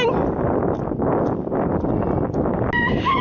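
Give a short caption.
A person's high, wordless vocalizing in bouts of rising and falling pitch, like laughing or whooping, over a steady rush of wind noise from riding a bicycle.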